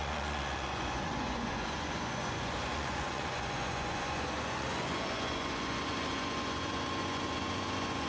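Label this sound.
crane engine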